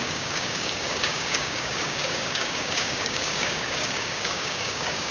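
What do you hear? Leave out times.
Downpour during a squall-line thunderstorm.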